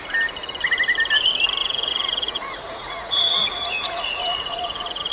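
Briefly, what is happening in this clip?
A chorus of many birds calling at once over a steady background hiss.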